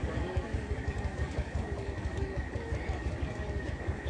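Vintage tractor engine running at a steady idle, a fast, even low thumping, with voices murmuring over it.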